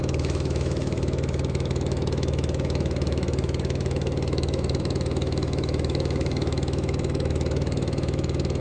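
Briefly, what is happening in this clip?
Engine of a small wooden motorboat running steadily under way.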